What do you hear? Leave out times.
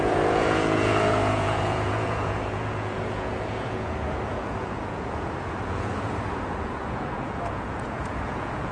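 Street traffic.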